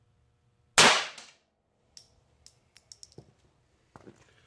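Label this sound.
pistol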